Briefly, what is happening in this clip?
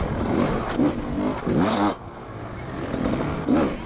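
GasGas enduro motorcycle engine heard close up from the rider's helmet, revving hard and easing off again and again, its pitch climbing and dropping in repeated sweeps through the run.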